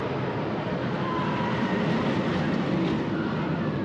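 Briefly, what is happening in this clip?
Train of Mamba, a D.H. Morgan steel hyper coaster, rumbling along its track.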